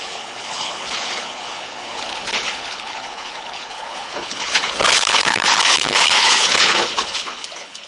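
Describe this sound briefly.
Car driving with steady road noise.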